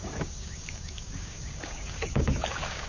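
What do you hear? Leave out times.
Kayak being paddled: paddle strokes and water noise.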